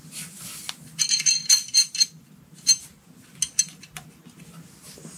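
Metal clinking and tapping as a hoisted turbocharger is handled and set against the engine bay: a cluster of ringing clinks a little after a second in, then a few scattered sharp taps.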